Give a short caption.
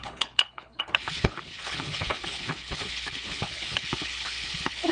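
Diced ham, green onion and onion frying in a nonstick pan, stirred with a wooden spatula.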